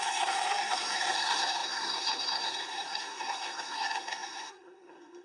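Ryobi BS904G 9-inch band saw cutting straight through a 2x4: the blade rasps steadily through the wood over a steady motor hum. Nearly five seconds in, the blade clears the board and the rasping stops, leaving only the saw running, much quieter.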